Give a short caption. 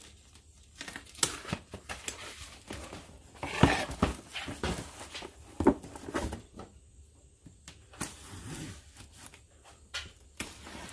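Plastic shrink-wrap being slit with a pocket knife and torn off a cardboard box, with crinkling and rustling, and the box knocking on a wooden workbench.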